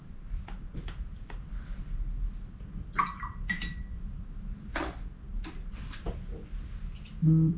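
Light scattered taps and clicks of a watercolour brush and palette, with one short ringing ping about three and a half seconds in, and a brief low hum near the end.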